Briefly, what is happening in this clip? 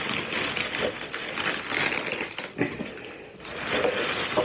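Crinkly plastic snack wrapper being handled and opened, rustling and crackling in several stretches.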